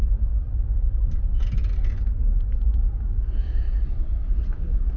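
Steady low rumble of a Green Line Express passenger carriage running along the track, heard from inside the car, with a short clatter about two seconds in.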